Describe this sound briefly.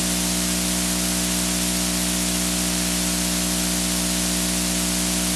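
Steady hiss with a low electrical hum made of several steady tones beneath it: the noise floor of a blank stretch of an old 1980s recording, with nothing else happening.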